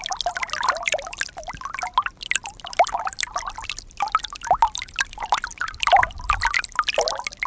Le Pont-de-Montvert, France - Tarn spring
The Lozere Mounts. This is the Tarn spring. Water is just born to earth.